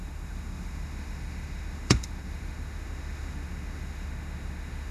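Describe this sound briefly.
A tractor burning.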